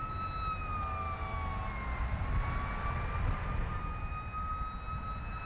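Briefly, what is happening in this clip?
Fire engine siren wailing.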